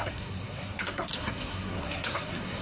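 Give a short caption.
Hand ratchet wrench on a long socket extension clicking in quick runs as a lower control arm bolt is turned.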